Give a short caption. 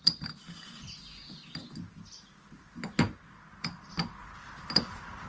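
Small metallic clicks and taps as a screwdriver tip and steel detent balls work against a Classic Mini synchromesh hub seated in its assembly-tool ring. The spring-loaded balls are being eased into the ends of their holes.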